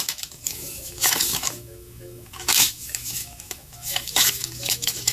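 Pokémon trading cards being pulled from a foil booster pack and fanned in the hands: faint, scattered flicks and clicks of card stock at irregular moments, over a low steady hum.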